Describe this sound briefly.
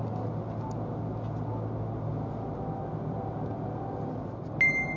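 Steady low hum inside a stationary express train car, the running noise of its air conditioning and onboard equipment.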